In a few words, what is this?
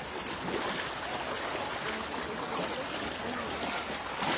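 wind and waves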